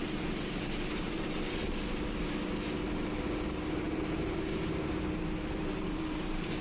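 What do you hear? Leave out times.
Ikarus E94.53 intercity bus heard from inside the passenger saloon while underway: steady engine and road noise.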